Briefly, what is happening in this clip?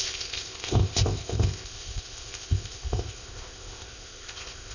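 Raw potato slices sizzling in hot oil in a cast-iron frying pan.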